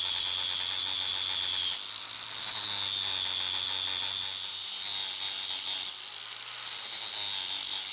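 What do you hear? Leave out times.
An angle grinder runs with a steady high whine, grinding the edge of a small steel plate clamped in a vise; its note dips and recovers several times.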